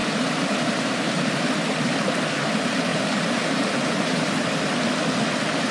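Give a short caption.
Small river rushing steadily over boulders and fallen logs in a series of little cascades: a continuous, even rush and splash of white water.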